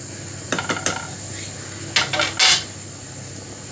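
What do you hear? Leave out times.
Kitchen clatter from a stainless steel cooking pot and its metal lid. A wooden spoon stirs and knocks against the pot with a few light clicks.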